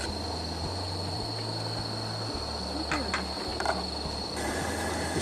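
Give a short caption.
Dutch oven of clams steaming in white wine over the heat.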